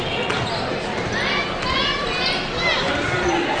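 Gym sound from the court during a basketball game: a basketball bouncing on the hardwood floor a few times early on, with faint high-pitched calls from the players over a low hall murmur.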